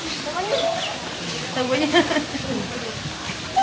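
Baby macaque giving short whimpering cries that rise and fall in pitch, several in a row: the distress calls of an infant being weaned by its mother.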